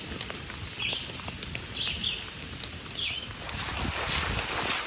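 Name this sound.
bird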